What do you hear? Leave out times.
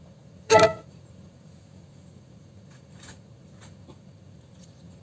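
Scattered light taps and clicks of small paper cut-outs being moved by hand on a tabletop.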